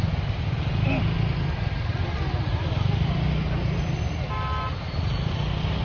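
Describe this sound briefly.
Slow road traffic.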